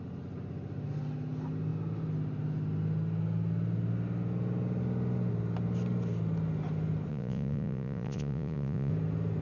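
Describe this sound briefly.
Diesel engine of a 2011 Dodge Ram 5500 chassis-cab truck, heard from inside the cab as the truck accelerates to highway speed.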